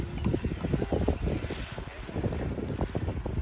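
Riding an electric bike under pedal assist: wind buffeting the microphone and a steady low rumble from the ride, with the hub motor's faint hum underneath.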